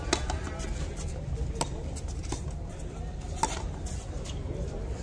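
A frontón ball being hit and rebounding off the wall and concrete floor during a rally: a string of sharp smacks roughly a second apart.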